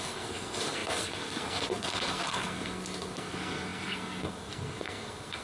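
Plastic squeeze bottle of white pouring paint being squeezed over a canvas: a few short squirts and sputters of paint and air with small clicks, loudest about one and a half seconds in.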